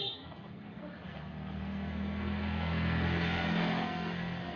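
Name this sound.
vehicle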